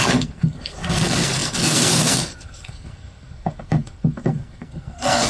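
Rotary cutter blade rolling through cotton fabric along the edge of an acrylic ruler onto a cutting mat: a few scraping strokes, the loudest about one and a half seconds in and a shorter one near the end, with small clicks between as the ruler and mat are shifted.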